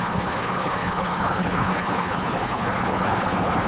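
Comeng electric suburban train pulling slowly into a station platform. Its running noise is steady, with a constant low hum and a thin high whine that eases down in pitch and breaks off about two seconds in.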